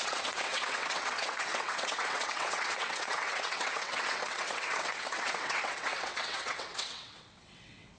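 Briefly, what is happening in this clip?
A small seated audience applauding.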